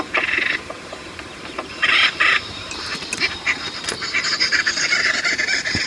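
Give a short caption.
Black-capped chickadee's two-note 'fee-bee' whistle.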